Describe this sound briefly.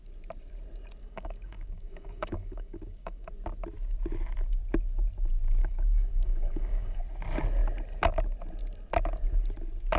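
Water noise heard underwater through a GoPro's waterproof housing: a steady, muffled low rumble with many scattered sharp clicks and knocks.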